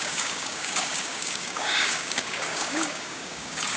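Shallow stream water splashing irregularly as bare feet wade through it and hands scoop in the water, over the steady wash of running water.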